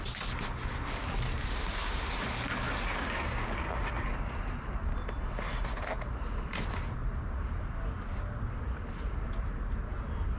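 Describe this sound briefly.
Scattered light clicks and taps of a small dog's claws on a composite deck, over a steady low wind rumble on the microphone.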